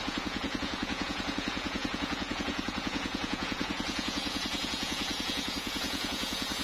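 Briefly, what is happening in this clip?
Engine powering a homemade circular sawmill mounted on a small motor cart, running steadily at a constant speed.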